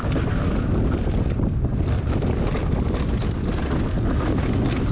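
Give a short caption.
Wind buffeting the camera microphone during a fast mountain-bike ride down a dirt trail, with steady tyre and trail noise and many short knocks and rattles from the bike over rough, rocky ground.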